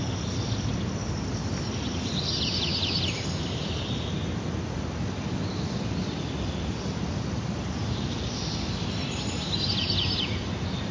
Soundscapes > Urban
Madrugada de verano desde mi ventana con viento, grillos, aves y fondo de ciudad /// Summer's dawn from my window's perspective, with wind, crickets, birds and cityscape
Son las 4am de la madrugada de enero y las aves empiezan a cantar y se escucha el leve bramido del tráfico despertar a lejos en la ciudad. Algunos grillos siguen cantando. 4am in a January morning. Morning dawn of birds can be heard, with distant early traffic, city is waking up. Some crickets are still singing. Zoom F6 + Behringer C2 pair ORTF
park, crickets, traffic